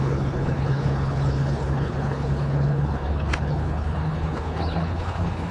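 A low, steady, machine-like hum whose pitch steps up slightly a few times. A single sharp click comes about three seconds in.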